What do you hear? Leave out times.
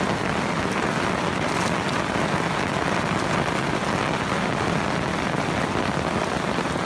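Heavy thunderstorm rain falling steadily, a dense hiss of drops with a few louder single hits.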